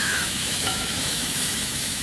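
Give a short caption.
Hot oil sizzling in a cooking pan, a steady hiss that slowly dies down.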